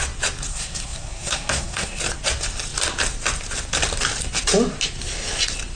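A deck of tarot cards being shuffled by hand: a quick, irregular run of light clicks as the cards slide and riffle against each other.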